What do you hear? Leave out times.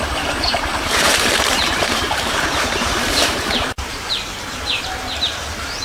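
Forest birds chirping over and over, each call a short falling chirp.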